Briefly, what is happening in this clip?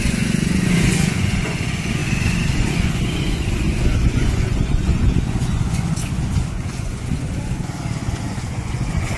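Motorcycles riding past one after another with their engines running.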